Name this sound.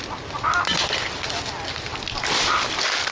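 dog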